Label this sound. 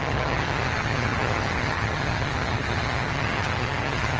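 road traffic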